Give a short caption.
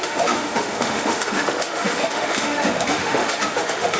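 Dense crowd noise of a street demonstration march, with many sharp clacks of hand percussion.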